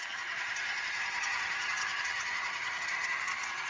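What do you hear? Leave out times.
HO scale model freight cars rolling past on the track: a steady rolling rattle with many small clicks from the wheels running over the rails.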